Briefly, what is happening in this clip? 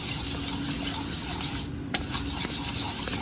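Wire balloon whisk stirring a thin egg-and-milk flan custard in a stainless steel bowl, the wires scraping steadily against the metal.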